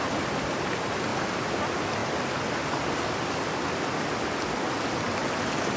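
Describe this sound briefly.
Fast-flowing rocky river rushing steadily over stones and boulders.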